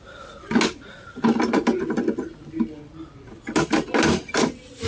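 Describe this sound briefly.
Handling noise from a plastic tub enclosure: rustling and scattered clicks and knocks as its lid is worked open.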